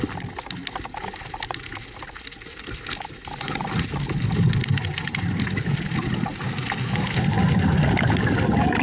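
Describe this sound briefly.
Underwater sound picked up through a GoPro housing.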